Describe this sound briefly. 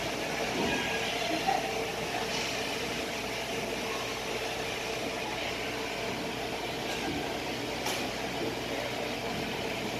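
Ice hockey rink ambience during play: a steady hum of the arena with skates on the ice, broken by a few sharp clacks.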